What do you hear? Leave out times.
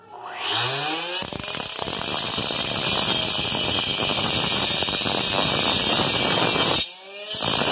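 Homemade cutter driven by a hair-dryer motor, its small cutting disc grinding into an aluminium tube in about six long passes, with brief gaps where the motor's whine rises and falls in pitch. The disc is old and blunt, so it cuts slowly.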